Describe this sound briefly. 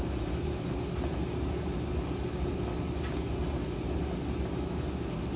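1960 Kelvinator W70M top-loading washing machine in spin, its motor and spinning basket giving a steady low rumble with a few faint ticks.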